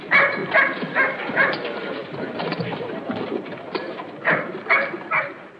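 Horses' hoofbeats on dirt under two quick runs of short shouted calls from the riders, four about half a second in and three more near the end.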